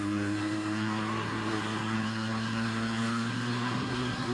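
Motorcycle engine heard on board, running steadily under throttle, its pitch slowly rising as it gathers speed, with wind rushing over the microphone.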